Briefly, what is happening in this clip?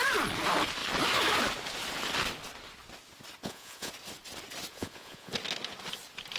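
Nylon tent fabric rustling and crinkling as it is handled and spread out, with scattered sharp clicks and knocks.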